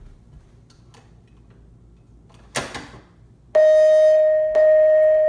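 A Simplex fire-alarm pull station's handle is pulled down with a sharp clunk about halfway in. A second later a Simplex speaker-strobe starts sounding a loud, steady single-pitch alarm tone in one-second pulses, the alert tone that leads into a voice-evacuation message.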